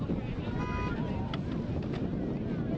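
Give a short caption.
Wind buffeting the microphone.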